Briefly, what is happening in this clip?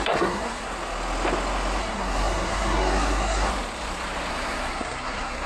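John Deere backhoe loader's diesel engine running and revving up under load several times as the hydraulic arm and bucket work, with a few sharp clanks of the bucket and linkage.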